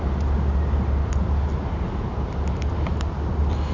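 A steady low rumble, with a few faint, sharp little clicks scattered through it as a red squirrel picks in-shell pine nuts from an open palm.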